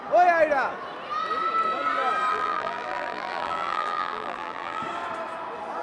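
An announcer's voice whose words are not made out: a short rising-and-falling call about half a second in, then a long stretch of drawn-out tones that lasts to the end.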